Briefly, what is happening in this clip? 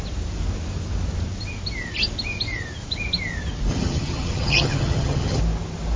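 A songbird singing repeated short phrases of quick down-slurred chirps over a steady background hum.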